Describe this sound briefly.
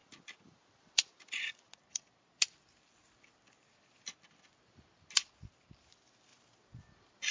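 Scattered sharp snaps and clicks of plant stems being broken off by hand, with rustling leaves, as curry leaves and vegetables are picked.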